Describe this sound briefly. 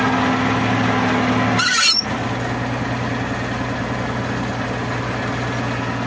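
Tractor engine running steadily, heard from inside the cab as the tractor drives through mud.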